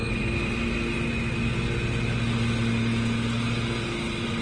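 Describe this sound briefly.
Exmark Turf Tracer 48-inch walk-behind mower's engine running as it mows toward the listener.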